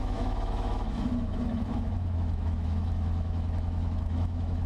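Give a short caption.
Ford F100's NASCAR-conversion engine, heard from inside the cab through its Black Widow exhaust, running rough under way with a bad miss.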